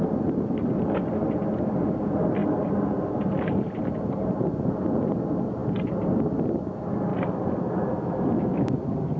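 Wind rumbling steadily on the microphone, with faint short higher sounds scattered through it.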